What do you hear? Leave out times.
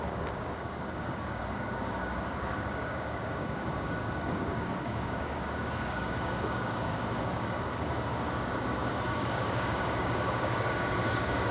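Class 66 diesel-electric locomotive's two-stroke diesel engine growing steadily louder as it approaches hauling a container freight train.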